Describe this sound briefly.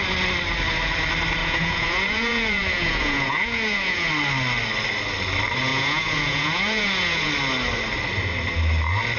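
TM K9c 125cc two-stroke shifter kart engine racing, heard from on board: the revs climb and drop again and again through the gear changes and corners.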